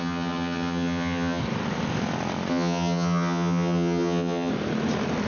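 Engine drone of a passing motor, a steady hum that grows louder about halfway through.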